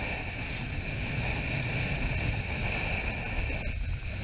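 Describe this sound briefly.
Wind buffeting the microphone over water rushing along the hull of a small sailing dinghy under way, a steady hiss over a low rumble.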